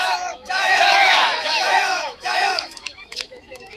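A squad of men shouting together in unison, a few loud drawn-out calls that stop about three seconds in. A few sharp clicks follow.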